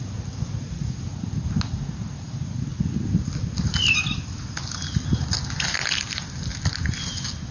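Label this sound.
bird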